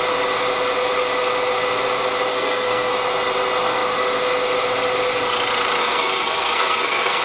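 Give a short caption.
Drill press running with a Forstner bit boring holes in cherry wood: a steady motor hum, with the bit's cutting noise swelling in several spells as it is fed into the wood.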